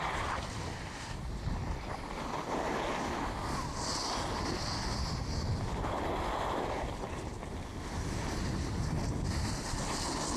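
Wind rushing over the microphone of a moving skier, with the hiss and scrape of skis carving on packed snow swelling every few seconds with each turn.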